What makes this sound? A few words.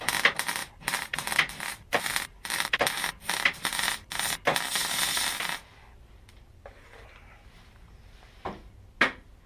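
MIG welder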